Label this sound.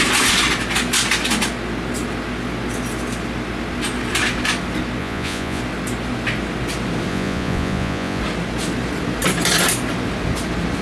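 metal tools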